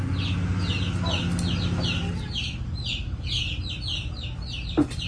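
Chicks or hens peeping in a fast, steady run of short, high, falling calls, about three to four a second, over a low steady hum that fades about halfway through. A single knock sounds near the end.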